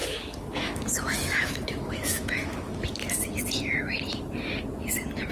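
A woman whispering quietly in short breathy phrases, too soft for the words to be made out.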